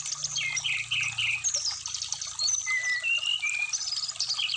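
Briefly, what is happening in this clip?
Brown-chested jungle flycatcher singing a fast, unbroken run of short chirps, trills and whistled slides, over trickling stream water.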